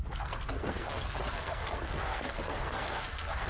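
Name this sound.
wading splashes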